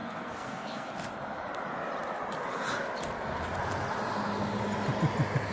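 Road traffic passing on the street: a steady tyre and engine noise that grows a little louder, with a low engine hum joining past the middle. Near the end come a few short, low pulses, about five in a second.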